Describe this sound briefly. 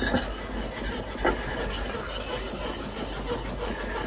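Fallkniven F1's VG10 steel blade stroked flat back and forth on a wet whetstone: a faint, continuous scraping rasp of steel on stone, with a couple of short clicks.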